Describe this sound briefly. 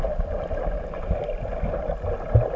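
Muffled underwater sound: a steady hum with frequent, irregular low thumps of water moving against the submerged recorder.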